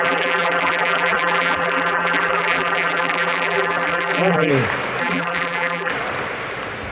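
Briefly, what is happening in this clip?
Large audience applauding steadily.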